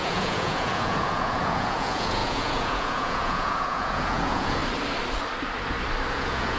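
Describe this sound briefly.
Cars passing one after another on a paved two-lane road, their tyre and engine noise swelling and fading, over the steady rush of a creek running under the road.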